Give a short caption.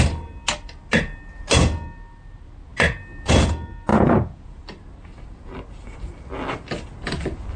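Irregular knocks, clicks and short metallic clinks of hand work on a motorcycle rear wheel during a tyre change: the tyre, a bar clamp and tools knocking against the alloy rim.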